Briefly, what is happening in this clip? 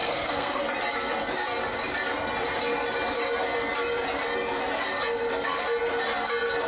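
Loud carnival street percussion, led by a metal bell struck over and over in a steady rhythm.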